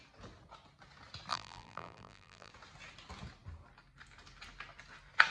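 Pokémon trading cards and mini packs handled by hand: a string of small clicks and rustles, with one sharper, louder click near the end.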